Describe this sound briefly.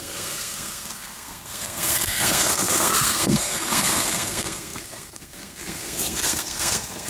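Kindling fire crackling in the firebox of a wood-burning masonry stove.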